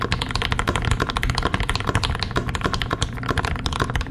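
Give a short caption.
Fast continuous typing on a KBD67 MKII mechanical keyboard with a brass plate and ePBT keycaps: a dense stream of keystroke clacks from lubed C3 Tangerine linear switches.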